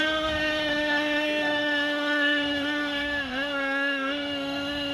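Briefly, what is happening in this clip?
Tamiya TG10 Mk.1 radio-controlled car's small single-cylinder two-stroke glow engine running at high revs with a steady buzzing whine.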